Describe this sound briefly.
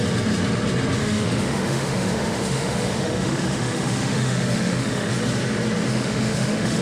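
Meat band saw running steadily while it cuts a large jack crosswise into steaks, blade going through flesh and backbone.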